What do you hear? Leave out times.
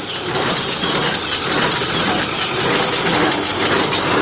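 John Deere 342 small square baler driven from a T-40 tractor, running and taking up hay: a dense mechanical clatter of the pickup, feeder and plunger over the tractor's engine.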